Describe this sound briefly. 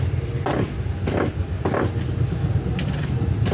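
Hands kneading and squeezing ripe palmyra palm fruit fibres to work the pulp out.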